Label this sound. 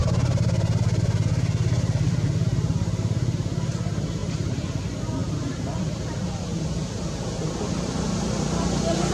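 engine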